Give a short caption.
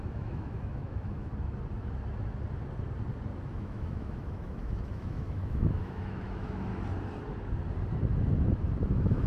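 City street traffic.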